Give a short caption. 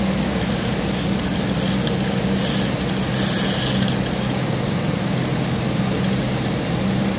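Steady machine-room hum and whir.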